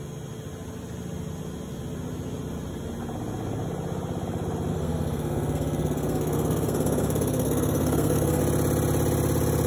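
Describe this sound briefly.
Electrolux 15 kg top-loading washing machine spinning up: the motor and basket hum grows steadily louder.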